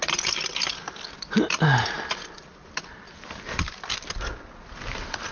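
Ice tool picks striking and chipping into water ice: a run of irregular sharp knocks with ice crunching and breaking between them, and metal gear jingling. A short laugh and sigh about one and a half seconds in.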